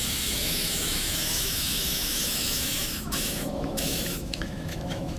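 Aerosol spray can hissing as it is sprayed onto a lawnmower carburettor to wash off dirt: one steady spray for about three and a half seconds, then a few short bursts.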